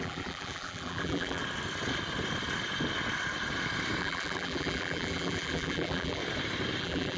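Wind buffeting the microphone in gusts, over the steady far-off drone of a light aircraft's engine.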